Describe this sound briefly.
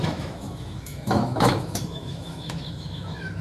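A few light knocks and clicks of objects being handled.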